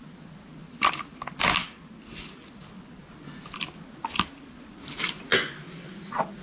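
A few quiet, scattered crunches and clicks, the loudest just under one and a half seconds in: ceviche being spooned onto a crisp tostada shell on a ceramic plate.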